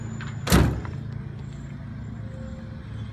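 A single loud slam about half a second in, over a steady low hum.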